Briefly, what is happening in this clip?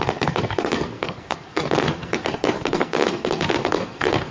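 Fireworks barrage: dense, continuous crackling and popping from many small shells and ground fountains going off together.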